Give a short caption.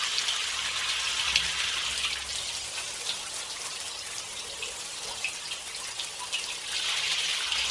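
Shower running.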